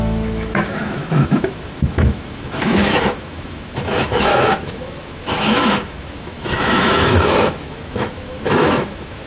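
Small wooden frames being handled: a few light knocks in the first couple of seconds, then five short scraping rubs of wood being slid as the frames are fitted together and stood up.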